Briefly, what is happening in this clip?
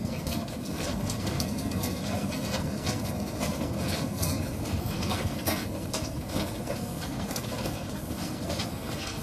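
Narrow-gauge steam locomotive hauling a train of small tipper wagons past.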